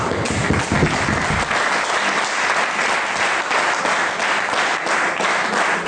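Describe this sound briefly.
Audience applauding, a dense run of claps.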